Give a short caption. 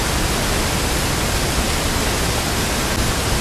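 Steady, even rushing hiss with a few faint ticks.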